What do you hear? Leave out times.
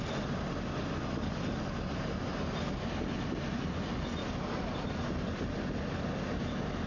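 Steady drone of a 2002 Blue Bird CS transit bus heard from inside the cabin while cruising at highway speed: its Cummins ISC diesel engine and Allison automatic transmission humming evenly under road and tyre noise.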